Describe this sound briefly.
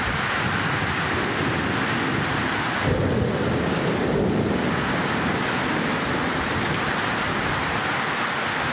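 Heavy rain pouring steadily.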